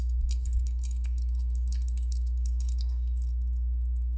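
Computer keyboard typing, a quick run of key clicks that thins out about three seconds in, over a steady low hum.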